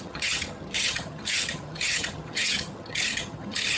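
Clockwork mechanism of a Marvin the Martian Happy Meal toy making a regular series of short ratcheting rasps, about two a second.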